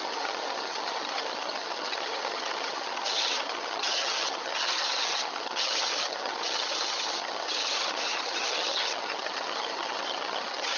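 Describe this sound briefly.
Bench-mounted belt sander running as small wooden corner brackets are pressed against the belt. The machine's steady hiss is joined by many short, brighter sanding strokes each time the wood meets the belt.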